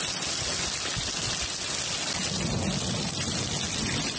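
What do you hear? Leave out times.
Heavy downpour of rain, a steady dense hiss.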